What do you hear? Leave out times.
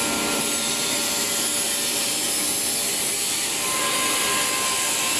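Spindle of a CF-DZ1625ATC1 CNC wood router cutting a circular ring from a wooden panel: a steady whine over the noise of the bit in the wood, swelling now and then as the cutter moves along the cut.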